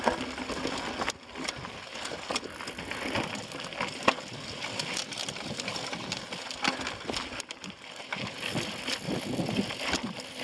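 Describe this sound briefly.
Mountain bike ridden over rocky dirt singletrack: tyres crunching over loose stones and the bike rattling, with frequent sharp knocks and clicks.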